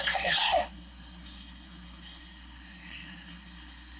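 A dense burst of chirping jungle bird calls that lasts about a second, followed by a faint steady hum.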